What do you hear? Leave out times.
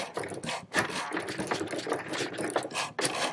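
Cricut Maker 3 cutting machine at work on a sheet of Smart Vinyl: its motors whir in quick, irregular runs with short pauses as the blade carriage darts back and forth cutting the design.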